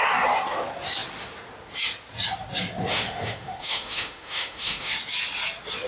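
A paintbrush scrubbing sandy decorative paint onto a wall in short back-and-forth strokes, about three scrapes a second, with a brief pause about one and a half seconds in.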